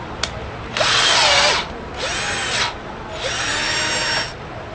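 Flipkart SmartBuy 20V cordless pistol-grip drill (YLCD-1820) spinning a twist bit in the air with no load, run in three short bursts on the trigger, its whine rising and falling in pitch as it speeds up and slows down; the first burst is the loudest. A single sharp click comes just before the first run.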